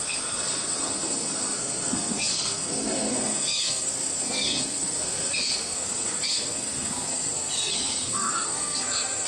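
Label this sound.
insects and birds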